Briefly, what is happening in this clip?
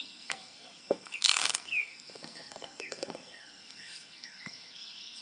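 Several birds calling with many short, repeated chirps, over a steady high whine, with a few brief knocks.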